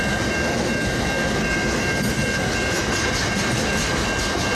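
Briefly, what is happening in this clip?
SCT Logistics freight train's boxcars rolling steadily past, their wheels rumbling and clattering over the rails, with a steady high-pitched ring over the rumble.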